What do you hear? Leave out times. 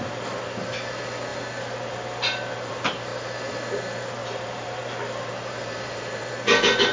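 Small electric motors spinning rotating LED displays: a steady low hum.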